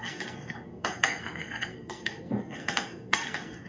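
Metal utensil stirring a thick mashed-egg and mayonnaise spread in a glass mixing bowl: repeated irregular clinks and scrapes against the bowl, about two or three a second.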